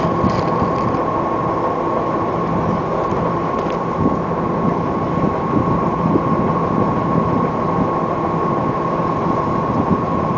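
Caterpillar wheel tractor scraper's diesel engine idling steadily, with a constant high whine over the low running.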